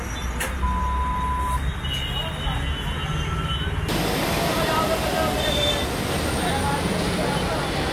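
Busy roadside traffic noise: a steady rumble of vehicle engines with people talking in the background, and a short steady beep about half a second in.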